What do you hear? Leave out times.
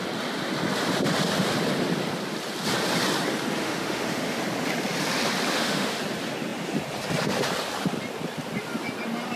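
Small sea waves breaking and washing up a sandy shore, the wash swelling and easing a few times, with wind buffeting the microphone.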